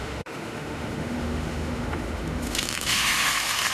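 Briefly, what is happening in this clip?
Hot oil in a pan over a wood fire sizzling.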